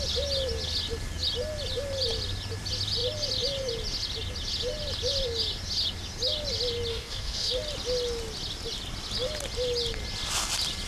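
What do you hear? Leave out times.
Outdoor field ambience: a continuous fast, high-pitched chirring.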